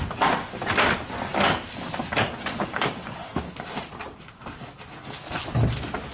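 Old pop-up camper canvas rustling and scraping as it is tugged down off the roof in a series of short pulls.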